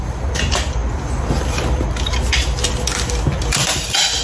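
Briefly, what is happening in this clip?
Objects being handled on a work surface: irregular clicks and knocks, with a few short rustling bursts.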